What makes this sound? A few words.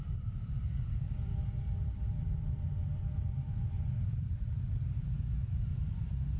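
road traffic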